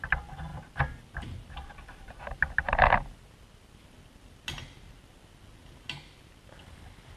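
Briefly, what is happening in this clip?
Hard plastic clicks and rattles as a Bosch Aerotwin flat wiper blade's adapter clip is worked and snapped onto a wiper arm's hook.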